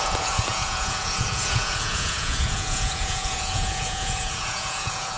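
Farm tractor and planter running steadily, a constant whine over an engine hum. Wind buffets the microphone with an irregular low rumble.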